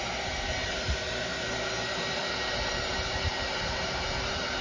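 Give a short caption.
Handheld hair dryer running steadily at one speed, blowing across wet resin in a round mould.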